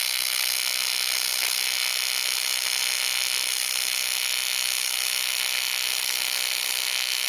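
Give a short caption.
AC TIG welding arc on aluminium, giving a steady high-pitched buzz as a bead is laid.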